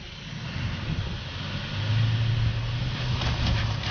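Pickup truck engine running under throttle as it crawls over rocks, a low rumble that swells about one and a half seconds in and eases off near the end. A single sharp click near the start.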